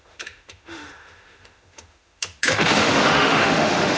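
Electric kettle blowing up: a few light clicks and knocks, then, about two and a half seconds in, a sudden loud blast that carries on as a long hiss, slowly fading.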